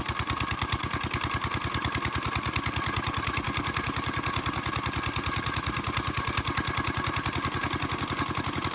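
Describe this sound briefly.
Small engine running steadily with a rapid, even beat, driving the cable winch of a small oil-drilling rig.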